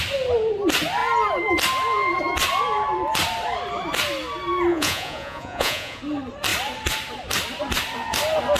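A bullwhip cracking back and forth, about one sharp crack a second at first, then doubling to quick double-time cracks about six and a half seconds in.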